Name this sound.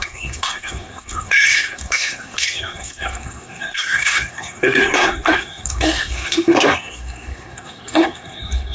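cooking utensils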